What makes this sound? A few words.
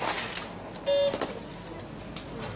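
shotgun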